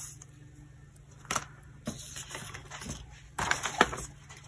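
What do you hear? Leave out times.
Paper being handled and torn while junk journaling.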